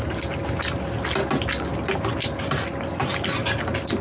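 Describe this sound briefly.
Two people eating rice and curry with their hands: chewing, lip smacks and wet squishes of fingers mixing rice on steel plates, as many small irregular clicks. A faint steady hum runs underneath.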